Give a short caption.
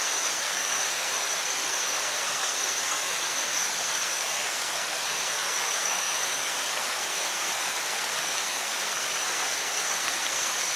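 Meat and egg sizzling on a fire-heated stone slab: a steady, even hiss.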